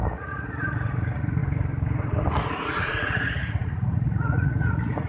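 Street traffic of motorcycles and cars: engines running steadily, with a vehicle passing close by about two and a half seconds in.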